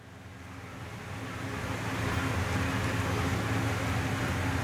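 Steady hum and hiss of background noise, fading up over the first two seconds and then holding steady.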